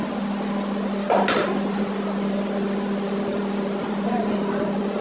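A steady, even-pitched electric hum, with one sharp metallic clink and a brief ring about a second in, from hand tools on the engine block's main bearing cap bolts.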